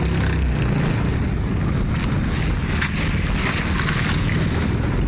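Boat engine running steadily, with wind buffeting the microphone.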